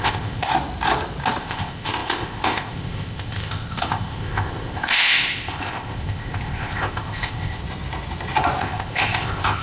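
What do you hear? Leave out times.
Small screwdriver working out the screws of an inkjet printer's main board: a run of small clicks and ticks from the tool on the screws and board.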